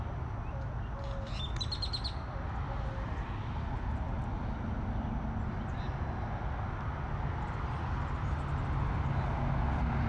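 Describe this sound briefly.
Steady hum of road traffic.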